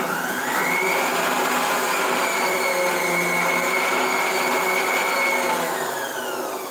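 Electric mixer grinder grinding green chutney: the motor spins up with a rising whine about half a second in, runs steadily for about five seconds, then is switched off and winds down with a falling whine.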